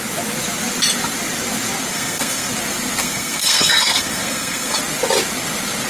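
Dishes and utensils clinking: a few light clinks, then a louder clatter about three and a half seconds in.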